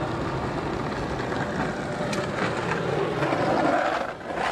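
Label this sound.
skateboard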